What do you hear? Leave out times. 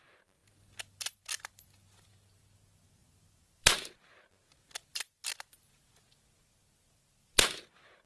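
Short Magazine Lee Enfield No.1 Mk.III* bolt-action rifle firing .303 British surplus rounds.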